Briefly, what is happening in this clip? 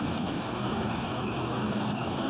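Supercharged V8 engine of a mini modified pulling tractor running steadily through open zoomie headers.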